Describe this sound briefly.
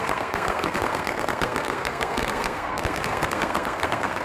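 A batteria alla bolognese: chains of firecrackers strung along the street exploding one after another in a dense, unbroken rapid crackle.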